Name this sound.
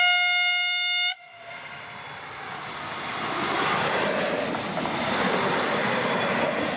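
train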